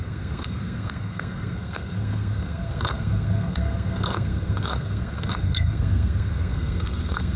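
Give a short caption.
Miniature food preparation: about a dozen sharp, crisp clicks and crunches at uneven intervals, over a low steady rumble.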